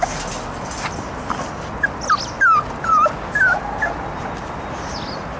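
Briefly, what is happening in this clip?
Puppies whimpering and yipping in short high whines.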